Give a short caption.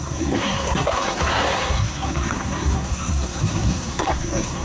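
Sit-on-top fishing kayak being paddled through dense tall grass: paddle strokes and splashes, grass brushing along the hull, and irregular knocks on the hull, over a steady low rumble.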